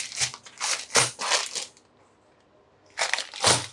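Clear plastic packets full of coins crinkling and rustling as they are handled, in short bursts, with a pause of about a second past the middle before more crinkling near the end.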